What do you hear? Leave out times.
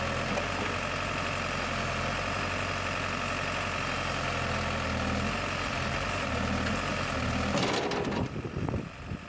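A Case 590 Super M backhoe's 4T390 four-cylinder turbo diesel runs.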